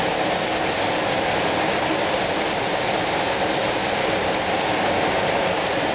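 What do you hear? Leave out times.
Steady, unbroken hiss of compressed-air spray guns applying spray-on chrome.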